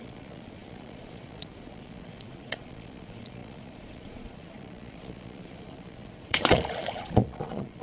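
A faint steady background with a single click about two and a half seconds in. Near the end comes a short run of loud splashes and knocks: a largemouth bass dropped back into the water beside the boat.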